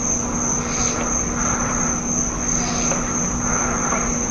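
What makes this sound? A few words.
crickets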